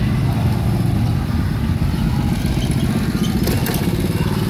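A small engine running steadily at idle, a low even rumble with a fast regular pulse.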